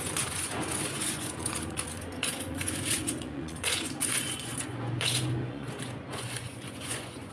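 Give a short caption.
A hand rummaging through a red plastic basket of plastic alphabet letters and folded paper slips.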